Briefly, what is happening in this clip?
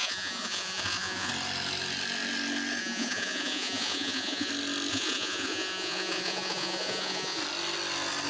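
DeWalt DCS335B cordless barrel-grip jigsaw running steadily, its blade cutting a curve through plywood, with the orbital action turned up to full.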